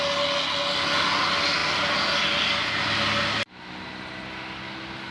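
Tour bus driving past, its engine and road noise loud with a steady high whine that fades as it moves away. About three and a half seconds in it cuts off suddenly to quieter traffic noise with a low engine hum.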